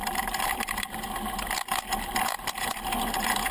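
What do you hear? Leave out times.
Mountain bike rolling fast down a dirt trail, heard from a handlebar-mounted camera: a steady rush of tyre and wind noise.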